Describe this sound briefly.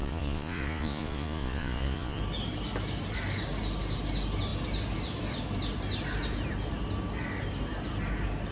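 Crows cawing again and again, with other birds chirping.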